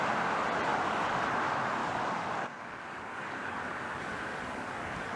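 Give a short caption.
Jet engines of a Boeing 767 rolling out after landing.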